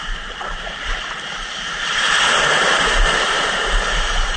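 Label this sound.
waves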